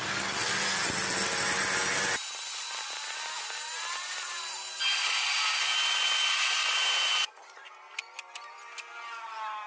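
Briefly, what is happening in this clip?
Electric drill spinning a metal part clamped in its chuck, used as a makeshift lathe, with high-pitched metal squealing that wavers in pitch. The sound changes suddenly several times.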